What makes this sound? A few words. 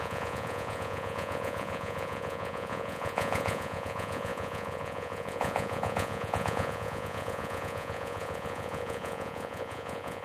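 diesel engine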